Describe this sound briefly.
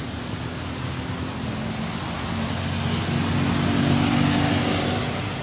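Road traffic on a wet street: a steady engine hum under the hiss of tyres on wet tarmac.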